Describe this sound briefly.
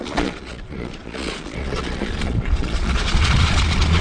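Wind rushing over the camera microphone, mixed with tyre noise and rattling clicks from an electric mountain bike descending a dirt trail.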